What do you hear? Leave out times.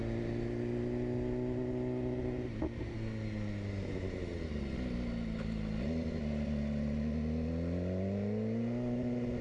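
BMW S1000RR inline-four sportbike engine under way with wind rushing past: the engine holds steady revs.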